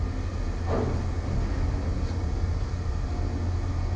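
A heavy engine running steadily with a low rumble, with one short clank about a second in.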